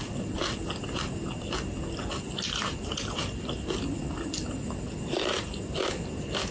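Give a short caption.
Close-miked eating: a person chewing mouthfuls of rice and chicken gravy, with many irregular sharp crunches and wet mouth clicks.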